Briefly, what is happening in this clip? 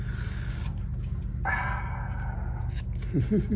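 A running machine makes a steady low, rapid pulsing throughout.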